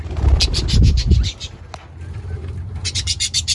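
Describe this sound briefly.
Budgerigars chirping.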